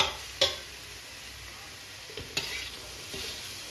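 Chopped vegetables frying in oil in a steel kadhai with a steady sizzle, as boiled potato cubes are tipped in and stirred. Two sharp clinks against the pan within the first second, and a steel spatula scraping and clinking through the mix from about two and a half seconds in.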